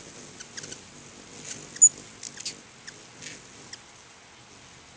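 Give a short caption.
Ruby-throated hummingbirds chipping and squeaking in short, fast runs, the high sharp notes of birds chasing each other around the feeders.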